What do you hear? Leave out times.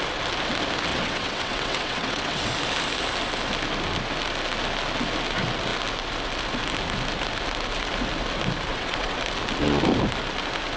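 Heavy rain pelting a car's windshield and roof, a dense steady patter heard from inside the cabin.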